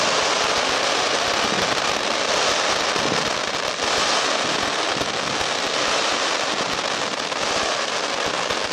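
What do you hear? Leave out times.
Molotov Mines consumer firework, a cake of mines firing from the ground.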